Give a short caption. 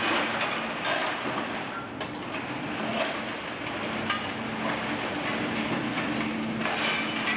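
Magnet overhead crane running with a steady mechanical hum and noise, with repeated clanks of scrap metal.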